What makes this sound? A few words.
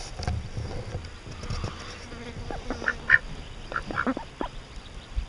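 duck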